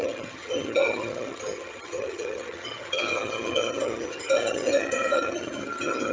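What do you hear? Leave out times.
Several bells worn by a grazing flock of sheep clinking and clanking irregularly, many short overlapping rings.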